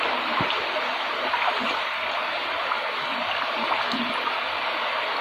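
River water babbling over rocks, a steady rush of water.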